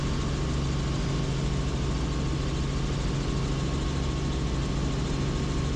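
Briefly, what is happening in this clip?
Helicopter in flight: loud, steady engine and rotor noise with a strong low hum and a few held higher tones, unchanging throughout.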